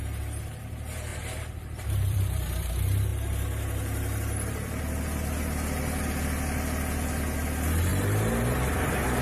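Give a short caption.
Massey Ferguson 7250 tractor's three-cylinder diesel engine running under load while pulling a cultivator through soil, its revs rising and falling a couple of times.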